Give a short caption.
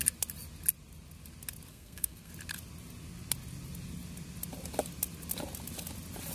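Cooking over an open fire: scattered crackles and small metal clicks and clinks of a pot and utensils being handled, over a steady low rumble.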